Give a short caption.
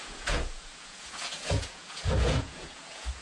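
Wood shavings being scooped and dropped into chicken nesting boxes: a series of irregular rustles and dull knocks.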